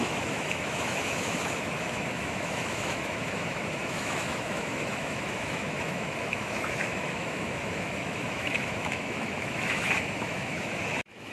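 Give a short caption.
River water rushing steadily over rock rapids.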